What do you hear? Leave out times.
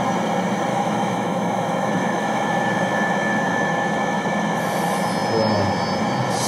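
A loud, unbroken wall of harsh noise, like a rumbling subway car, with thin high squeals that flicker in and out.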